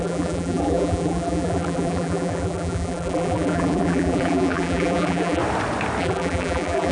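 Low crowd murmur around a grass tennis court, then near the end two sharp racket-on-ball hits about half a second apart, the first the louder: a serve and its return.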